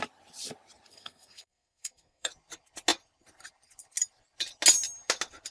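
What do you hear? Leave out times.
Lengths of rectangular steel tube being set down, knocked together and slid across a steel-topped work table: a series of sharp metal clanks and scrapes, about eight in all.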